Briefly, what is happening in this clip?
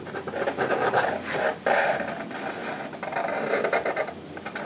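Felt-tip permanent markers drawing on paper: faint scratchy strokes of the tips across the sheets, in several stretches with short breaks between lines.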